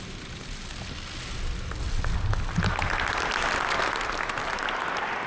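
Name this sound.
applause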